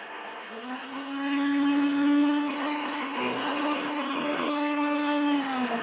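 Electric mixer grinder with a steel jar grinding sugar into powder. The motor speeds up about a second in, runs steadily, and near the end is switched off, its hum falling in pitch as it spins down.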